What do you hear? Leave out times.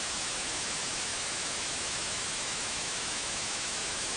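Television static: a loud, steady hiss of white noise, with no pitch or rhythm in it.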